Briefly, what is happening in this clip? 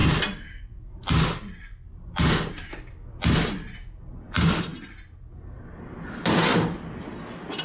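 Hammer blows on a TIG-welded aluminum test piece clamped in a bench vise, struck to break the weld.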